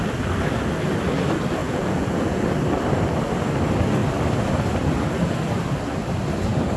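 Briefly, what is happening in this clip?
Rough sea surf breaking and washing over shore rocks in a continuous rush, with strong wind buffeting the microphone.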